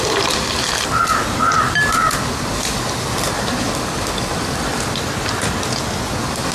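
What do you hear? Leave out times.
Tongs clinking against a frying pan and bowl in a scatter of light clicks as fried chicken pieces are lifted out, over a faint sizzle of frying oil.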